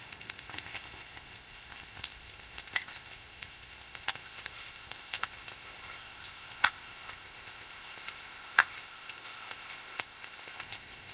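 Small twig campfire crackling, with a few sharp pops spread through, over a faint sizzle of chicken heating in a metal mess-kit cup set on the fire.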